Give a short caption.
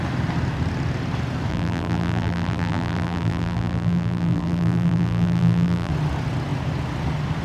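Steady low rumble of road traffic mixed with the distant jet noise of a Boeing 737-800 airliner passing high overhead.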